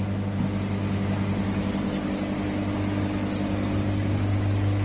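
300-watt external pump motor driving a brass rotary vane pump, running with a steady low hum: running nice and tidy.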